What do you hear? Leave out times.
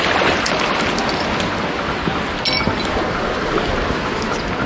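Steady rushing noise of water below a dam spillway, with a few light clicks, likely from the fishing rod and baitcasting reel being handled.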